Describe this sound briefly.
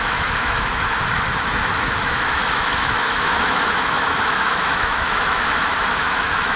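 Wind buffeting the microphone.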